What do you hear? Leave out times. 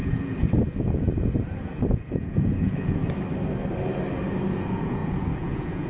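Passenger coaches of the Howrah Duronto Express rolling past along a station platform, a steady rumble of wheels on rail.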